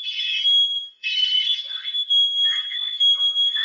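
Fire alarm going off again and again: a steady high-pitched tone runs throughout, with a horn blaring in pulses about once a second that stop about halfway through.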